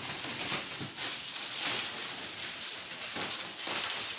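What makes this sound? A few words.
plastic wrap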